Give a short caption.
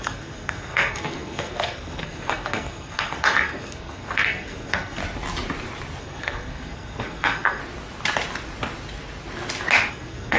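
Wooden slats of a strapped slatted mat being handled on stone paving: irregular sharp clicks and knocks, about fifteen of them, some with a short ring.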